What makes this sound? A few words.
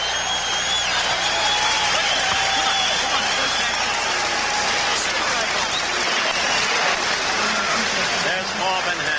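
crowd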